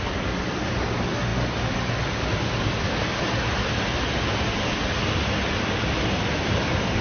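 Electric toy trains running on tinplate three-rail track, a steady rolling whir and rumble with a low steady hum beneath.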